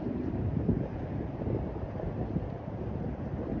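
Wind buffeting a handheld camera's microphone outdoors: a steady, uneven low rumble.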